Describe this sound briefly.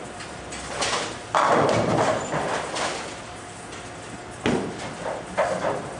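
Bowling alley din: balls rolling down the lanes and pins crashing, with a steady rumble under several sudden crashes.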